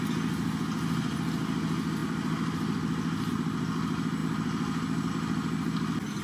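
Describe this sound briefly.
Steady low drone of an engine running at idle.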